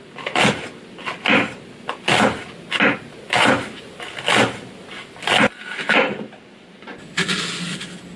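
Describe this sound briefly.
Kitchen knife slicing a long green onion on a wooden cutting board.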